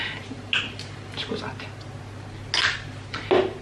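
Hands being rubbed together to massage in hand cream: a few brief soft swishes and a sharp click near the end.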